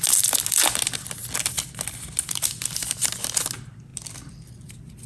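Wrapper of a Topps baseball card pack being torn open and crinkled by hand, with many sharp crackles. It stops a little over halfway through, leaving only a few faint ticks.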